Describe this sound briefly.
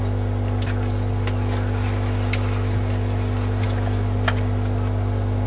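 A steady low hum runs under a faint, even high-pitched insect trill, with scattered small clicks.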